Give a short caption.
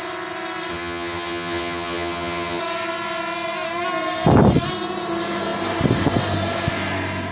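Small quadcopter drone (X3 MAX) hovering, its propellers giving a steady high-pitched hum.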